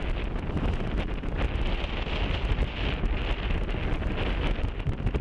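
Strong wind buffeting the microphone at the bow of a moving boat, over the rush of choppy sea, which swells and fades every second or so.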